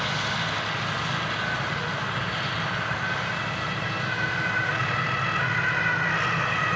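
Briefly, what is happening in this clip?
Claas Jaguar 820 forage harvester running under load while chopping maize, a steady engine-and-chopper drone, with the tractor hauling the trailer alongside.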